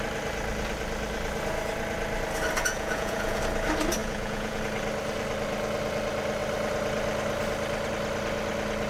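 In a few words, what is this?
tractor engine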